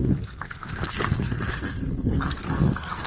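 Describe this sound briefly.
Cane corso puppies and an adult dog wading and splashing in shallow river water, with wind rumbling on the microphone.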